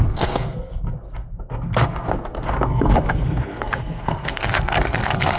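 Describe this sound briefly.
Plastic shrink wrap crinkling and tearing as a sealed box of trading cards is opened.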